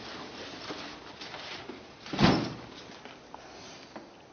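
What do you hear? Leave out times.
Scattered handling noises of people working with gear and props against rock.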